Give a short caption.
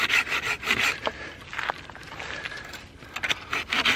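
Small folding pocket saw cutting through a thick hardwood trunk in quick, even back-and-forth strokes.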